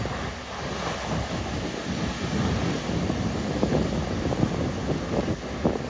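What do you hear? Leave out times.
Heavy ocean surf breaking and washing up a rocky beach in a steady rush, with wind buffeting the microphone.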